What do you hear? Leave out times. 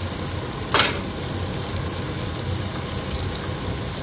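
Sea bass fillets frying in hot oil in a pan, a steady sizzle.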